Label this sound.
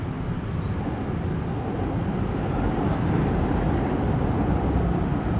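road traffic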